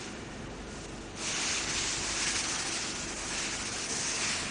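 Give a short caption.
SW-S900 automatic stretch-film soap wrapping machine running with a steady hum.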